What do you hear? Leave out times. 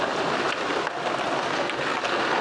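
Skateboard wheels rolling over concrete paving slabs, a steady rolling noise with occasional clicks as the wheels cross the joints.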